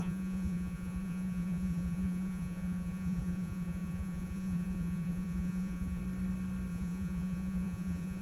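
A steady low electrical hum with fainter steady tones above it and no change in level, and one faint tick shortly after the start.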